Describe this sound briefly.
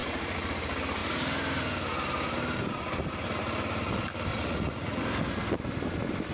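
A car's engine running and its tyres rumbling over a rough gravel road, heard from inside the cabin, with a few sharp knocks and jolts from bumps in the road.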